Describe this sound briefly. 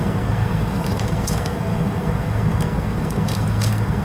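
Silicone grip tape being pulled off its strip and wrapped around a hockey stick shaft, giving scattered short sticky clicks and crackles.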